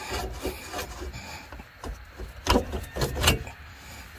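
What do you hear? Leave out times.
Hand socket ratchet clicking in short runs as a nut is tightened on a steel leaf spring hanger bolt, with scattered metal knocks and taps from the tool and bracket.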